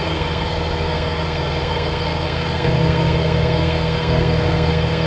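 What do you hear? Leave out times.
Flight Design CTSW light-sport aircraft's Rotax 912 ULS engine idling steadily on the ground, its propeller turning, with a few small swells in level.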